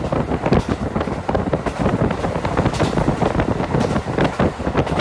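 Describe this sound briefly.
Diesel train running along the line, heard as a steady, dense rush of running noise mixed with wind buffeting the microphone.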